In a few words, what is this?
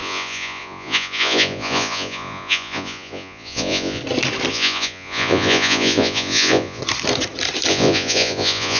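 spray paint can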